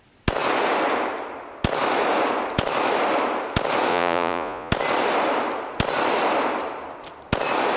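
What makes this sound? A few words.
pistol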